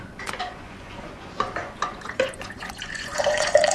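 Water poured from a thermos flask into a cup, its pitch rising as the cup fills near the end. Before it, light clicks and knocks of the flask and cup being handled.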